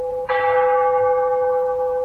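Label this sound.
bell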